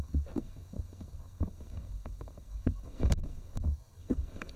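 Scattered computer-mouse clicks and small knocks, picked up by a nearby microphone, over a steady low electrical hum. The loudest thump comes a little past halfway.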